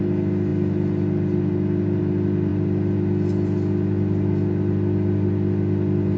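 A kitchen appliance's motor humming steadily with a low buzz, unchanging throughout.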